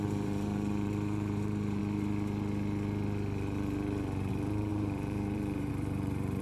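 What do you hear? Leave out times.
Engine of a homemade remote-controlled lawn mower running steadily as it drives and mows across the grass, its pitch dipping briefly now and then.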